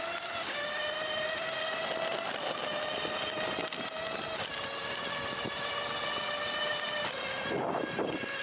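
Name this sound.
e-bike motor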